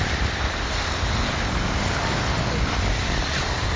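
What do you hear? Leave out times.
Wind buffeting the phone's microphone, an uneven low rumble over a steady rushing hiss.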